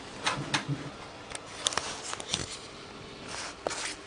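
Rain drips tapping on a hard surface close to the microphone: irregular sharp taps, a dozen or so, over a faint steady hiss, with a brief soft rustle about three and a half seconds in.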